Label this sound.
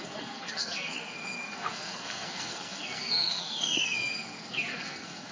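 bird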